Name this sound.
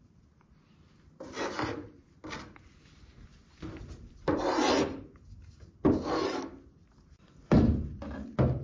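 stir stick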